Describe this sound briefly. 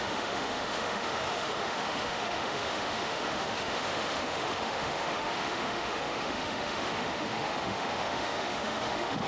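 Freight train of tank wagons rolling past.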